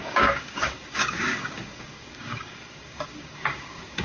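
A few light clicks and taps from clear plastic organizer trays being handled on a wooden desk.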